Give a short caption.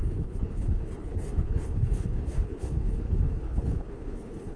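Colour pencil scratching on paper in quick repeated strokes while a long line is drawn.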